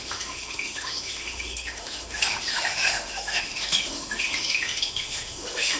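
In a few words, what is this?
simmering sauce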